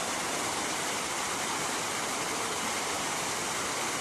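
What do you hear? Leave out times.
Dzhur-Dzhur waterfall pouring onto rocks in a steady, unbroken rush of falling water.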